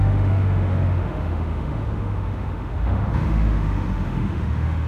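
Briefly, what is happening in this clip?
Diesel tractor engine running hard under load, its level rising and falling as the rear wheels spin in soft sandy mud trying to pull a stuck, brick-loaded trolley free.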